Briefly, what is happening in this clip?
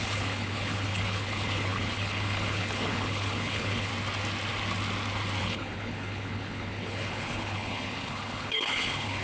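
Choy sum and pancit canton noodles sizzling steadily in a pan of sauce.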